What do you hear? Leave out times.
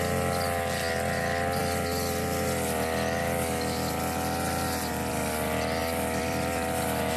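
Backpack brush cutter's small petrol engine running at high speed while cutting grass, its pitch dipping slightly a few times.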